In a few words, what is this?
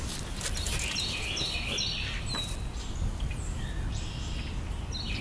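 songbird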